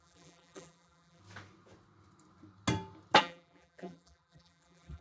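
Metal couscoussier steamer basket being handled, clanking sharply twice about three seconds in, the second clank the loudest with a short ring, then a couple of lighter knocks.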